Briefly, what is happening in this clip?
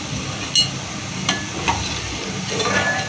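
Jalebis sizzling as they fry in hot ghee in a steel kadhai. Scattered sharp clinks and scrapes come from a steel slotted spoon against the pan as the fried jalebis are lifted out.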